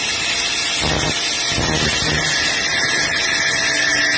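Angle grinder running, its cutting disc grinding through metal and throwing sparks. A steady motor whine carries under harsh grinding noise that grows harsher from about a second in.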